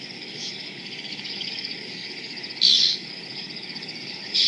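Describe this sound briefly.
Rüppell's long-tailed starlings calling in short notes, in scattered clusters.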